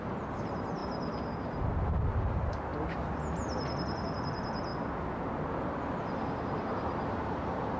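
A small songbird singing short high trilled phrases, the clearest a quick run of repeated notes about three and a half seconds in, over a steady hiss of outdoor background noise. A low rumble swells about one and a half seconds in.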